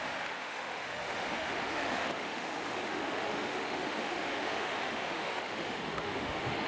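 Steady rush of falling water from a 60-metre sea-cliff waterfall plunging straight into the sea, mixed with surf washing over the rocks below.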